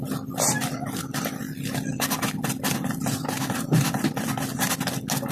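Thick kefir batter being stirred by hand in a mixing bowl: soft, irregular scraping and squelching strokes, with two sharper knocks of the utensil against the bowl about four and five seconds in.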